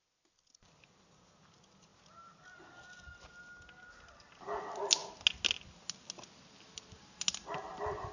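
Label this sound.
rooster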